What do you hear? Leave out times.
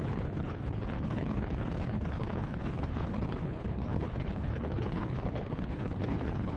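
Steady wind buffeting on the camera microphone over the low rumble of a moving vehicle on the road.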